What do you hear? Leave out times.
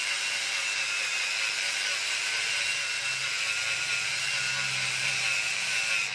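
Handheld angle grinder running steadily, its disc grinding down the weld seams on a steel motorcycle muffler, with a high whine over the grinding hiss.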